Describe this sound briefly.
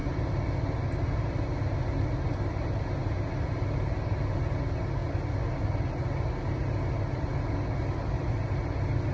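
Steady low rumble of a car's engine running, heard from inside the cabin, with no change in pitch or level.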